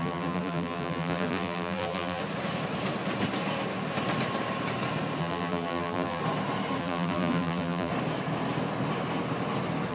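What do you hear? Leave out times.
Ride-on miniature railway locomotive running along the track: a steady rumble of wheels on rail, with a faint drifting whine and the odd short click or clack.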